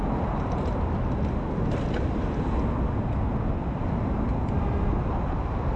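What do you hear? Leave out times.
Steady city road-traffic noise mixed with a low wind rumble, heard from a moving bicycle in a bike lane beside a busy road.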